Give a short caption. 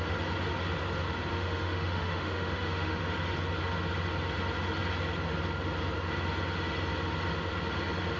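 Harrison metalworking lathe running steadily with a steady hum from its motor and gearing as a twist drill in the tailstock chuck bores into bar stock.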